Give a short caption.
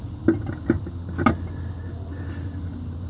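Automatic transmission torque converter being turned by hand and slid onto the transmission input shaft: irregular metallic clicks and clunks as it shifts on the shaft while being lined up, over a steady low hum.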